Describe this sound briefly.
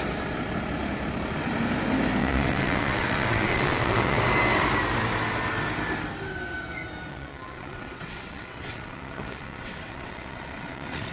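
Mack LR side-loader garbage truck's engine running as it pulls up and stops at the curb, with knocks and rattles from the body.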